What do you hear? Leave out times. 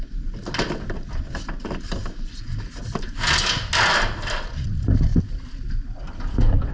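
Rope being handled over the gunwale of a small aluminium dinghy.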